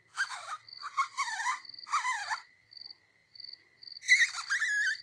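Lip squeaks used to call in a fox: three quick squeaky calls with sweeping pitch and a breathy hiss, then one more about four seconds in. A steady high insect trill runs underneath.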